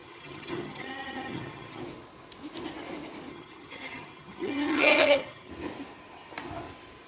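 Goats bleating: a fainter bleat about half a second in and a louder one about four and a half seconds in.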